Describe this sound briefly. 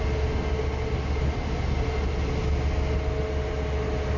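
A John Deere 4720 compact tractor's four-cylinder turbocharged diesel runs steadily as the tractor drives across the lot.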